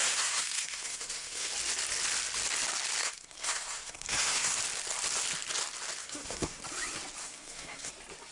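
Clear plastic packaging bag crinkling and rustling as it is handled and opened, in irregular surges, with one sharp click about two-thirds of the way in.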